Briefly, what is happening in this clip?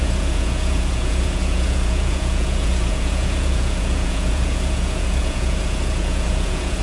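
A steady low hum with an even hiss over it, unchanging throughout.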